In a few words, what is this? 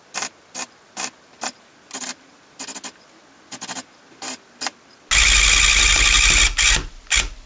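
tufting gun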